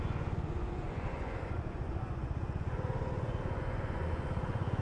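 Honda motorcycle engine running steadily at low speed in slow traffic: a fast, even low pulsing from the engine and exhaust.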